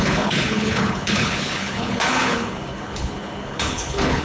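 Metal baking tray slid onto the rack of a built-in electric wall oven and the rack pushed in, with a string of metal clanks and scrapes, the loudest about two seconds in; then the oven door is shut with a knock near the end.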